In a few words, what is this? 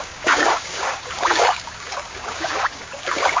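water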